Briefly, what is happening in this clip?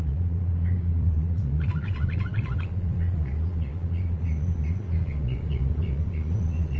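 Yellow-vented bulbul giving short chirps and calls.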